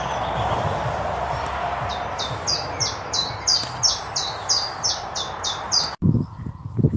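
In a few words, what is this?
songbird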